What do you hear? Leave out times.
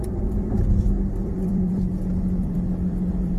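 A car driving along at road speed, heard from inside the cabin: steady tyre and road rumble with a constant low engine hum.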